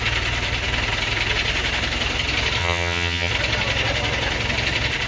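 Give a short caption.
Crane's engine running under load while it holds and moves a suspended paper-cutting machine.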